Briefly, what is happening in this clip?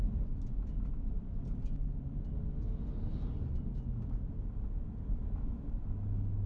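Nissan Skyline R34 GT-T's turbocharged straight-six heard from inside the cabin, running at moderate revs with the engine note stepping and gliding in pitch a few times.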